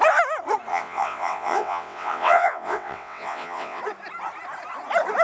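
Several dogs yipping, barking and whining over one another, short high yelps at different pitches overlapping throughout, with a cluster of louder yelps about half a second in and again about two and a half seconds in.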